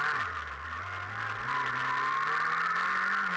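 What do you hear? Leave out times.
Race car engine idling steadily, heard from inside the caged cabin.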